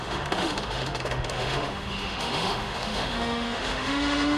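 Radio-controlled boat's motor whining as it tows an RC monster truck through the water, the pitch stepping up over the second half as the boat is throttled up and speeds away, over a steady hiss.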